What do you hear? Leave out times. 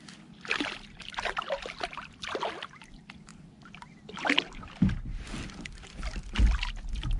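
Sea water splashing and sloshing in irregular bursts as a hooked codling is brought to the surface beside a kayak and lifted out.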